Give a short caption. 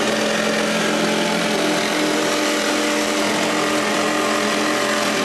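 Festool Carvex jigsaw sawing through a ski blank along its steel edge, cutting the ski's outline free of the surrounding laminate: a steady motor whine with the noise of the blade cutting.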